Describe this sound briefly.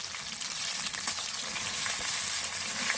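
Raw chicken pieces frying in hot oil in a non-stick pan: a steady sizzle with many small crackles, as a spatula turns the pieces.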